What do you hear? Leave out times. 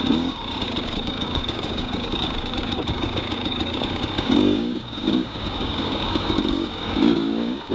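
2018 Husqvarna TX300 two-stroke dirt bike engine under riding, revving up and dropping back over and over as the throttle is worked.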